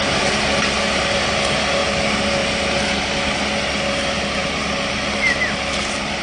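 Eco Master 554 tractor's diesel engine working steadily under load, pulling an 18-disc harrow through dry soil in two-wheel drive. The sound eases slightly as the tractor draws away.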